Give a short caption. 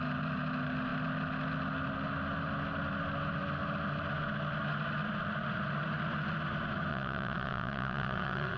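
Motorcycle engine under way at speed, with strong wind rush on the onboard camera.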